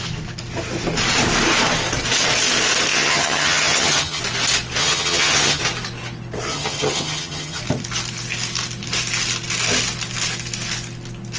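Clear plastic wrapping crinkling and a cardboard box rustling as the box is opened and a plastic-wrapped item is handled, with the busiest rustling in the first half, over a faint steady hum.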